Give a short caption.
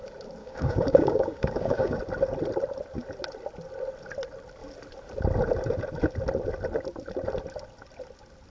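Underwater sound of a swimmer breathing.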